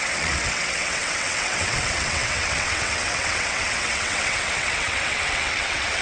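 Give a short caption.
Steady rush of water cascading down the walls of the 9/11 Memorial reflecting pool into the basin, with a low rumble underneath that comes and goes.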